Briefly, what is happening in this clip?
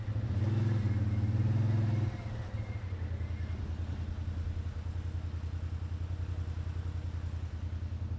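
Motor vehicle engine running while driving.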